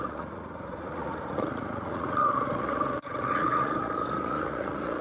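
Motorcycle engine running steadily at low road speed, heard from the rider's position, with a brief swell in level about halfway through.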